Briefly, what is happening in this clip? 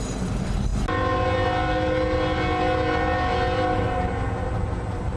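Freight cars rolling by with a low rumble.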